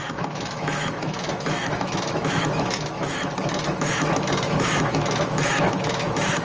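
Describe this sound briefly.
Sheldon 12-inch metal shaper running and cutting gummy steel, its ram stroking back and forth in an even rhythm with a click on every stroke over a steady motor hum.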